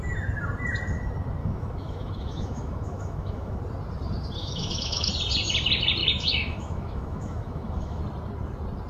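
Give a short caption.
High-pitched outdoor animal calls.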